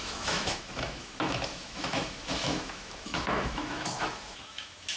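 Wooden boards knocked and slid against each other and against a wooden tabletop as they are lined up and clamped: a string of irregular knocks and scrapes.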